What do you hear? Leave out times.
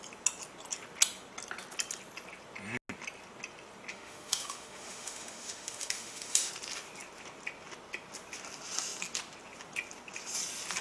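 Chopsticks clicking and tapping against plastic takeout containers as food is picked up and a lettuce wrap is put together, many small irregular clicks with a few sharper ones.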